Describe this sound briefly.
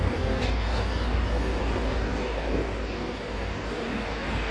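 Diesel-hauled passenger train passing close by at speed.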